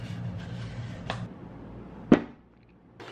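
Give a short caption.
Stew simmering in a pot on a gas burner, a steady hiss with a low hum.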